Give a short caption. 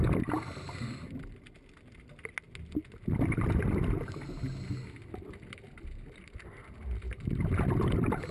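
Scuba regulator exhaust bubbles heard underwater.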